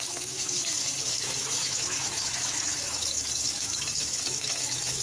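Ginger-garlic paste sizzling in hot oil in a pan, a steady frying hiss with small crackles, getting brighter near the end.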